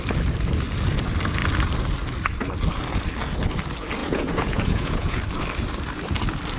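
Wind buffeting the camera microphone over the rumble of a mountain bike's tyres on a dirt and rocky trail, with frequent short clicks and rattles as the bike rolls over stones.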